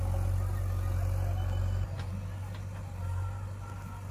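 Diesel engines of a JCB 3DX backhoe loader and a John Deere 5045D tractor running steadily while the backhoe loads soil. The engine noise drops and changes abruptly a little over one and a half seconds in, with a couple of faint clicks after.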